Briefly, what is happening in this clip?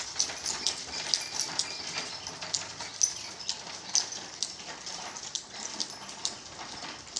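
Bullock cart moving away down a paved lane: an irregular run of sharp clicks and clatters from the wooden cart and its ox, slowly fading as it goes.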